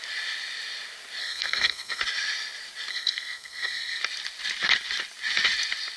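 Kick scooter rolling fast over a bumpy forest dirt trail, heard from a camera riding along: a rushing noise that swells and fades about once a second, with sharp jolting knocks, the loudest about a second in and another about four and a half seconds in.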